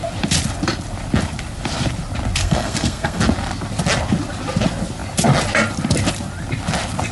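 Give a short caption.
Scattered footsteps and knocks on a wooden floor, with small handling noises.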